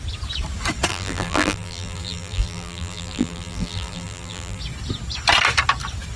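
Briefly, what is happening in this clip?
Outdoor ambience with a steady low rumble and scattered light knocks and clicks of handling wooden poles.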